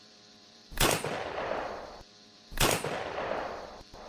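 Two gunshots about two seconds apart, the first about a second in and the second near the end. Each is followed by about a second of rushing noise that cuts off suddenly.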